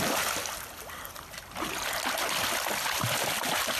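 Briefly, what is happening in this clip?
Dogs wading and splashing in shallow river water, with a dog whimpering now and then.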